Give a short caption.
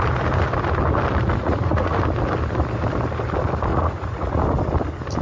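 Car driving slowly over a snow-covered street.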